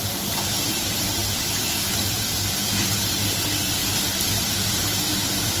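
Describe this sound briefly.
Modaks deep-frying in hot oil in a kadhai: steady sizzling and bubbling as more are lowered in by hand, with a low hum underneath.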